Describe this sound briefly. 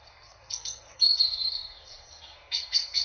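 Songbirds chirping and trilling in short phrases, with quiet gaps between them.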